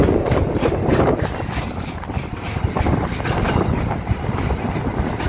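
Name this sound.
freight train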